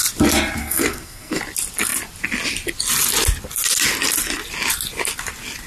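Potato chips being bitten and chewed, in irregular crisp crunches close by.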